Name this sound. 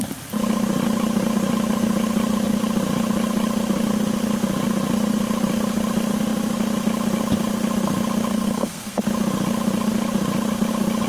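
hum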